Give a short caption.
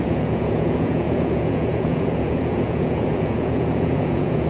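Steady low drone of a large ship's machinery, a constant hum with several even tones underneath a noisy rumble.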